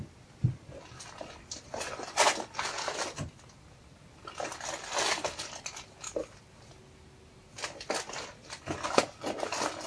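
Paper seed packets and sheets being handled and sorted: quiet rustling and crinkling in several stretches, with small taps and clicks.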